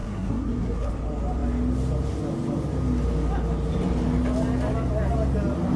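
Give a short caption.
Diesel engine of a double-decker bus heard from the lower deck.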